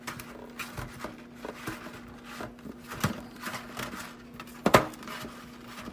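Hands rubbing and turning olive-oiled sweet potatoes in a metal baking pan: irregular wet squishing and handling noises, with light knocks of the potatoes against the pan and one louder knock about four and a half seconds in.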